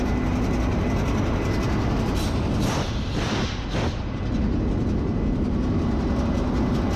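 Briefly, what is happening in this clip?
Steady drone of a ship's running main diesel engine.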